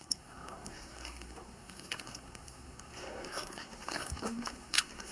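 Close-miked chewing of a soft rice-paper spring roll filled with shrimp, avocado, cream cheese and carrot, with scattered small wet mouth clicks and a sharper click about five seconds in.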